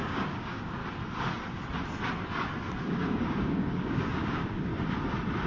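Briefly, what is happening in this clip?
Lava fissure eruption, a steady jet-like roar of the fountaining vent with constant crackling and popping of spatter.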